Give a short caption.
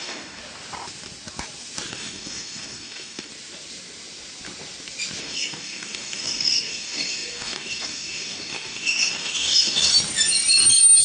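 Inside a Choshi Electric Railway train car running slowly: steady rumble of the running gear with scattered clicks.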